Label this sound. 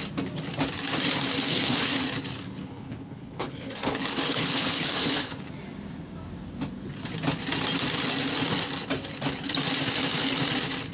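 sewing machine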